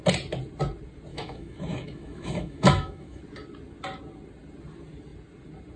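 Light, irregular clicks and taps from the lid of a stainless steel water bottle being handled and fitted, the loudest about two and a half seconds in.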